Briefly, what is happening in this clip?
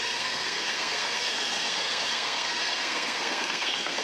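Empty coal hopper cars of a fast freight train rolling past: a steady loud rush and clatter of steel wheels on rail, with faint high-pitched wheel squeal running through it.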